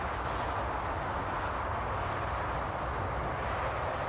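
Boeing 747-8F's four GEnx turbofan engines at takeoff thrust during the takeoff roll, heard from far down the runway as steady, even jet noise with a low rumble beneath.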